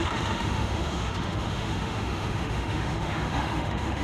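Engine of a 1922 Gotfredson Model 50 tow truck running steadily.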